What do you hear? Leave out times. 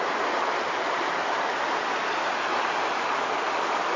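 Mountain stream rushing over boulders in small cascades.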